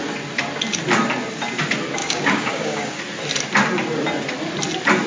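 Colbourn Cambridge stationary engine running, its large flywheel turning, with a sharp knock about every 1.3 seconds and lighter mechanical clatter and ticking in between.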